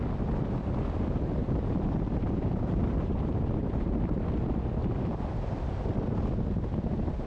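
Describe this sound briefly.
Steady wind buffeting the microphone out on open sea, a dense low rumble with the wash of sea water beneath it.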